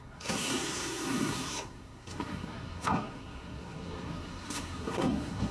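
Cordless drill-driver running for about a second, backing a screw out of the sheet-metal side panel of an outdoor air-conditioner unit. A sharp knock follows, then more knocks near the end.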